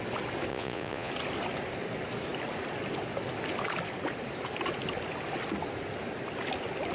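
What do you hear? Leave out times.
A shallow rocky stream flowing steadily, with scattered small splashes from wading through it and handling a cast net.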